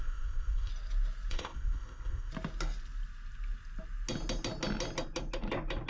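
Batter-coated potatoes deep-frying in hot oil, a steady sizzle, while a utensil knocks and stirs in the pan: a few single clicks, then a quick run of clinks from about three and a half seconds in.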